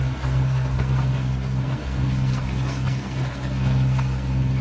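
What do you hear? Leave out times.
Steady low drone of a boat engine running, with a few faint clicks.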